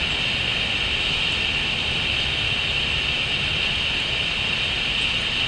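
Steady, even background hiss with a low rumble beneath it, unchanging throughout; no bird calls.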